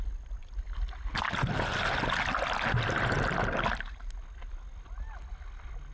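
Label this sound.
water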